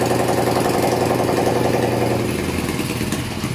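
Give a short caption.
Hero HF Deluxe motorcycle's single-cylinder four-stroke engine running with TT two-stroke oil in its crankcase, to flush out the old dirt.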